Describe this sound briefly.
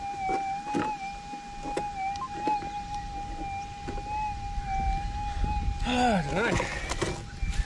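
Minelab GPX 6000 gold detector's steady threshold tone with small wobbles as the coil is swept over hot, ironstone-rich ground: the warbles are ground noise, not a target signal. Scattered light clicks and scuffs run under it.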